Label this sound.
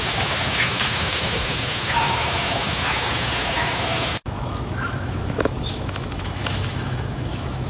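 outdoor ambience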